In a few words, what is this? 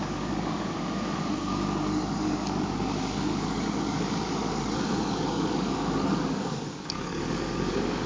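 backhoe loader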